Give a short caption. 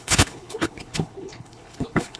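Napa cabbage being cut with a knife on a plastic cutting board: irregular sharp knocks of the blade on the board, with crisp crunching and rustling of the leaves as the pieces are handled.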